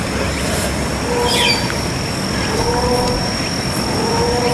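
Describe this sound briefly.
Outdoor insect and bird ambience.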